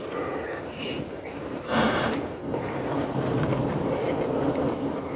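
Horsfield's tortoise eating kale in wood-chip bedding: faint small crunching and leaf-tearing, with one louder brief rustle about one and a half seconds in.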